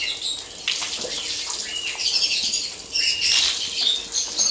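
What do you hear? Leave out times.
Water running and splashing as palm fronds are rinsed, with small cage birds chirping constantly throughout.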